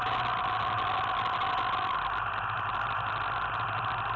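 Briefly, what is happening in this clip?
Small scooter engine idling steadily.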